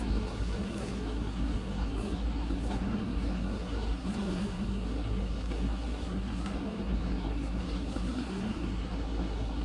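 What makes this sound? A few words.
excavator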